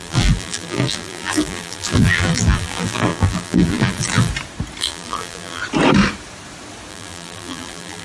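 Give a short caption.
Scattered knocks, taps and shuffling of a person getting up from a chair and moving about.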